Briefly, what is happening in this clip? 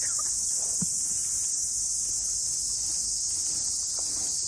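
A steady, high-pitched chorus of insects that never lets up, with a few faint clicks and knocks scattered through it.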